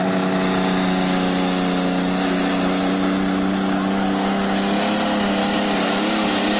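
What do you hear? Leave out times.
Light-limited super stock pulling tractor, an AGCO DT200, making a pull at full power: its turbocharged diesel engine runs loud and high with a turbo whistle above.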